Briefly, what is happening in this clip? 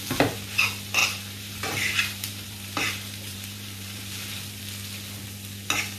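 A fork stirring and tossing instant noodles with chicken and carrot in a nonstick frying pan, scraping against the pan in irregular strokes over a low sizzle.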